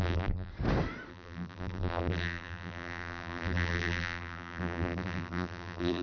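Wind buffeting the microphone of a camera mounted on a swinging Slingshot ride capsule, a low rumble that surges in uneven gusts.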